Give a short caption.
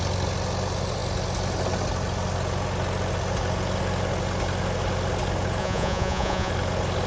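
1950 Farmall M tractor's four-cylinder engine running steadily as the tractor is driven.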